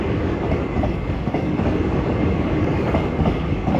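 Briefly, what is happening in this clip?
Indian Railways express passenger coaches passing at high speed close by: a steady rumble of steel wheels on the track, with the clatter of the wheels running over the rail joints.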